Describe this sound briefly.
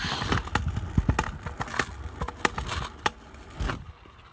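Phone handling noise while walking: fabric rubbing and knocking against the microphone as the phone swings about.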